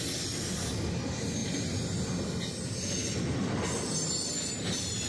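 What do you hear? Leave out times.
Union Pacific double-stack container train's loaded well cars rolling past close by: a steady rumble of steel wheels on rail. A high wheel squeal comes and goes over it.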